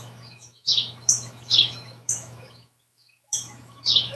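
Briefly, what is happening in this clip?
Small birds chirping in short, repeated high calls throughout.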